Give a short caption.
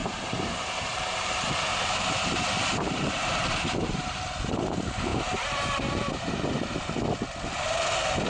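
Lada Niva's engine running hard as the 4x4 pushes through a flooded reed bog. Its note climbs slowly and it grows louder as it comes closer.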